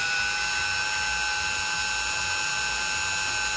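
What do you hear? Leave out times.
Flexible-shaft rotary tool switched on, spinning up to a steady high whine.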